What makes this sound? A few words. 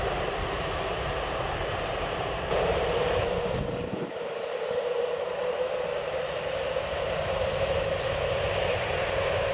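jet airliner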